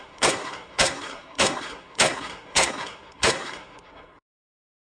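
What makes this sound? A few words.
pistol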